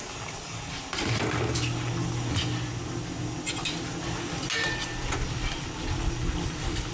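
Pot of mullet soup heating on a gas stove burner: a steady low rumble with a few sharp metal clinks. About a second in, a louder knock, then a low steady hum that runs for several seconds.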